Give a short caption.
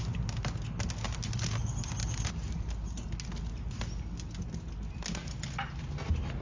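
Wet clicks and taps of raw bacon-wrapped chicken drumsticks being set down on metal grill grates, over a steady low hum.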